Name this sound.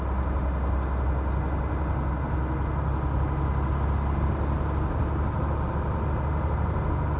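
vehicle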